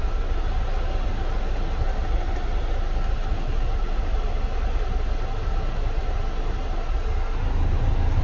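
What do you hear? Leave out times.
2008 Kia Carnival's 2.9-litre turbo-diesel engine idling steadily, heard from inside the cabin as a low rumble.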